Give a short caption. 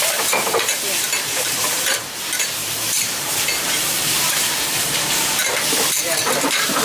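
Yakisoba noodles sizzling on a hot flat-top steel griddle, with short knocks and scrapes of metal spatulas against the plate as the noodles are turned.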